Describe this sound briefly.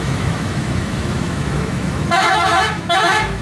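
Tour bus engine and road noise.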